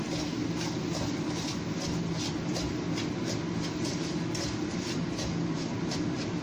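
Wooden spatula scraping and stirring brown sugar through coconut milk in a skillet, in quick strokes about twice a second with a sharper scrape near the end, over a steady low hum.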